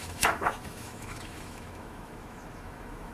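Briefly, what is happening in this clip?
Pages of a large hardcover photobook being turned by hand. There are three brief papery swishes.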